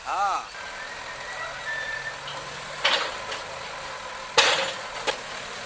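Natural sound from the demolition of a concrete building by heavy machinery: a vehicle working, with two short loud bursts of noise about two and a half and four and a half seconds in.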